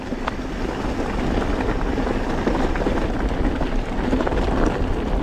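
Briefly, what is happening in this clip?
Wind buffeting the microphone over the rolling rumble of a YT Capra Core 3 MX mountain bike ridden on a trail, with a few faint rattles and clicks.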